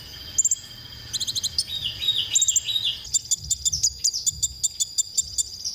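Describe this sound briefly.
Male konin sunbird singing.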